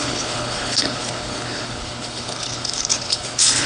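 Small scissors snipping the tip off a folded paper corner: faint, with one sharp click about a second in and a few small ticks near the end, over a low steady room hum.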